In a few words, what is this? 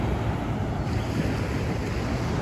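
ocean waves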